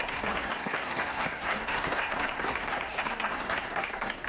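An audience in a hall applauding steadily, many people clapping at once, welcoming a speaker to the podium. The clapping eases off just after the end.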